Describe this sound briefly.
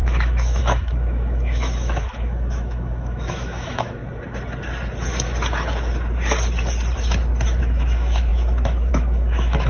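Pages of a glossy sticker book being turned and handled: crisp paper rustles and flicks, over a steady low hum.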